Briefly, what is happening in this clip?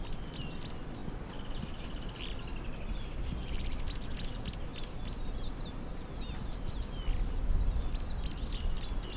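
Open-grassland ambience: many small birds chirping throughout over a steady high insect buzz.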